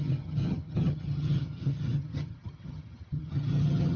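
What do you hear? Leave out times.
Fiberglass cloth being cut with a knife at a wooden kayak's cockpit opening, and the cut piece being pulled free, crinkling and rubbing against the deck in irregular bursts.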